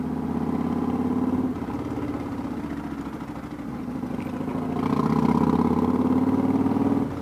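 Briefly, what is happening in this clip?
Loud exhaust of a 2009 Yamaha Raider S V-twin, straight-piped since its baffle fell off, heard while riding.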